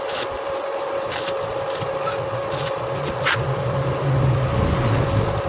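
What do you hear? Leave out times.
Stick (electric arc) welding on a leaking motorcycle exhaust pipe: a steady hum and background noise while the rod is fitted.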